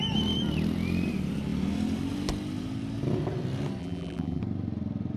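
Motorcycle engine running, its pitch climbing as it revs up about two seconds in, with a single sharp click near the middle.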